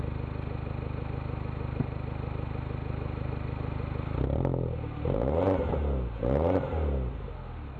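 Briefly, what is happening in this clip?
Mini Cooper S's turbocharged 1.6-litre four-cylinder running at the exhaust with a rattly idle.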